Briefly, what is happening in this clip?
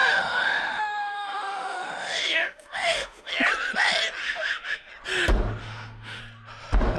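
Two men laughing helplessly, with strained, wailing, wheezing laughs and coughing.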